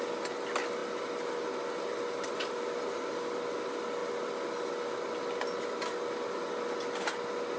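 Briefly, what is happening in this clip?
Warm water sizzling and hissing as it is poured onto a hot flat-top griddle and steams off, over a steady hum, with scattered sharp clicks and scrapes.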